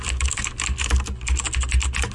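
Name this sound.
computer keyboard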